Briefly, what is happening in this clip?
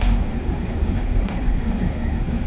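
Scattered clicks of a computer keyboard and mouse being worked.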